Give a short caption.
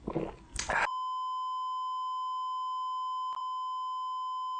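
Beer being gulped from a glass mug, with wet swallowing and small mouth clicks.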